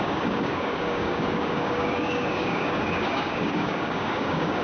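Kawasaki R160B subway train running along the track, heard from inside the front car: a steady rumble and rattle of wheels on rails, with a faint whine wavering in pitch about midway through.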